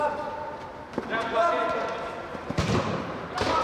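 Players' voices calling out during an indoor futsal match, with a few thuds of the ball being kicked, one about a second in and another near three seconds in.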